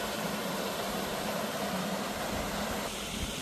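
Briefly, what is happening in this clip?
Steady rush of a flowing hot-spring stream.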